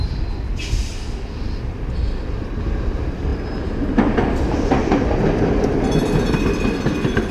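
Vintage electric streetcar passing close by: its steel wheels clank on the rails about four and five seconds in, then a high squeal of wheels on track comes in near the end. Underneath is a steady low rumble of wind on the microphone.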